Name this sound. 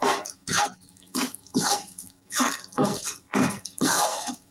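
spatula stirring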